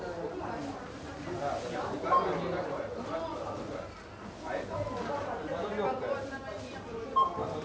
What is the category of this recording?
Soundscapes > Urban